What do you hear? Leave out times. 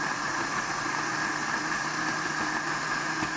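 Britânia countertop blender running at a steady speed, its blades churning chopped cucumber, apple, lemon and ginger in water.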